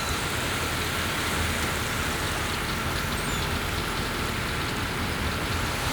Scarborough, UK - Summer, South Bay, Scarborough, UK
Binaural field recording
7 July 2012